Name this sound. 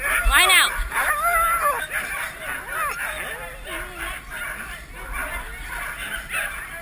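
dog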